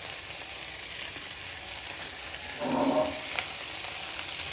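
Vegetables sizzling in oil in a frying pan as rice vermicelli is stirred in with wooden chopsticks: a steady frying hiss. A brief, louder muffled sound comes about two and a half seconds in.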